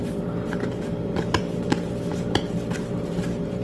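Trading cards being handled and flipped through in the hand: faint, scattered clicks and slides of the card stock over a steady low hum.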